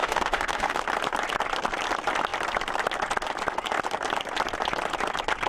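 A small group of people applauding, many hands clapping together in a dense, even patter.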